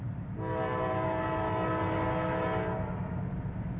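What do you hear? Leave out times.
Diesel freight locomotive sounding its horn in three long blasts for a grade crossing over the steady rumble of its engines, with two more blasts later on as the train rolls past.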